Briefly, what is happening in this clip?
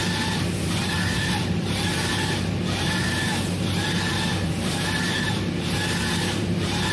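UV flatbed printer printing.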